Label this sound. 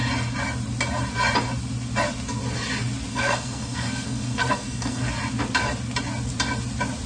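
frying pan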